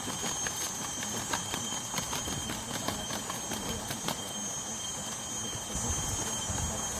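Steady high-pitched drone of tropical insects, with a second, lower whine that stops near the end. Scattered light clicks in the first half.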